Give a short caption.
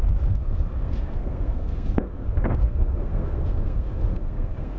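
Distant fireworks display: a continuous low rumble of aerial shell bursts echoing.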